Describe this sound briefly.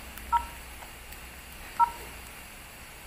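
Nokia 3806 keypad tones.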